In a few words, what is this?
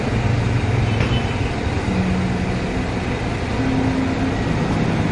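ambient noise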